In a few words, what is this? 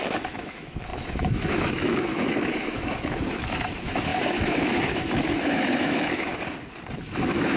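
snow scraping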